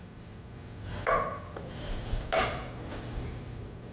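Kitchen knife cutting through a lime and striking the cutting board twice, a little over a second apart, each a sharp knock with a brief ring.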